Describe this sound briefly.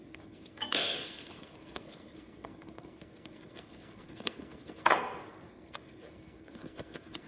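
Sausages and sauce shaken hard in a lidded plastic cup.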